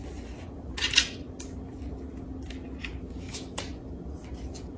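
Cards being handled on a table: faint scattered clicks and rustles, one a little louder about a second in, over a faint steady hum.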